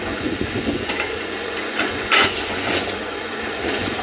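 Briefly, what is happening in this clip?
Volvo excavator working on rocky ground: its engine runs steadily under sharp clanks and clatters of the bucket against rock, a few times.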